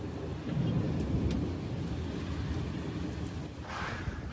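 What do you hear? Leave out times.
Thunderstorm with strong wind and heavy rain.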